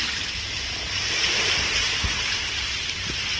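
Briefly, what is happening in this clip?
Lake water lapping at the shore, a soft hiss that swells and fades, with low wind rumble on the microphone.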